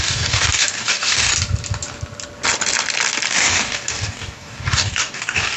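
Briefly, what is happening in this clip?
Crinkling and rustling of a clear plastic bag of Lego parts, with irregular small clicks of plastic bricks being handled.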